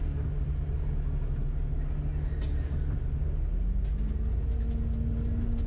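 Bus engine and drivetrain heard from the driver's cab as the bus pulls away: a steady low rumble, with a whine that rises about three and a half seconds in and then holds.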